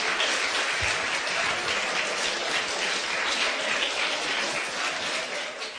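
Lecture-hall audience applauding steadily, a dense even clatter of many hands; it cuts off suddenly near the end.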